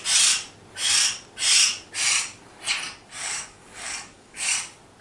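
A baby hill myna making harsh, raspy hissing calls, about two a second: the chick's noisy begging that keeps the sleepers awake.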